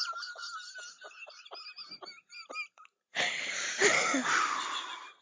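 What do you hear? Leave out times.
Podcast hosts laughing.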